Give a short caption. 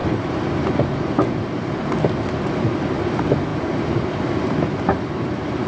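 Steady running of a row of idling snow plow dump trucks.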